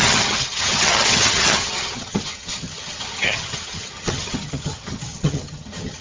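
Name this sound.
bubble wrap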